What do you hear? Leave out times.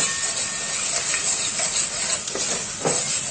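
Spice and coconut-onion paste sizzling in hot oil in a stainless steel pot while a metal spoon stirs and scrapes it, the paste being sautéed to cook out its raw taste. A steady sizzle runs under scattered clicks of the spoon against the pot.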